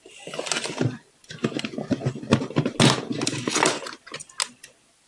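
Handling noise from a mixer grinder's plastic housing, base plate and test-lead wires being moved about: irregular rustling and light knocks, with one sharp click about two and a half seconds in.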